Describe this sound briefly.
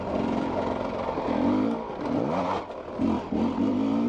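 Enduro dirt bike engine revving up and down again and again as it is ridden.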